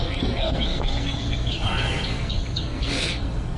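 A songbird singing a fast series of short, repeated chirping notes, about four a second, over a steady low outdoor rumble. A brief hiss comes about three seconds in.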